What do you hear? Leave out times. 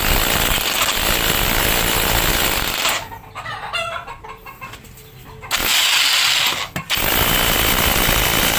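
Mitsushi electric rotary hammer drill in hammer-drill mode, boring holes into a concrete floor with a masonry bit. It runs in long stretches and stops briefly between holes.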